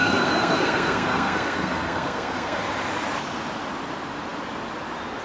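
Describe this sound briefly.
Low-floor tram rolling past close by.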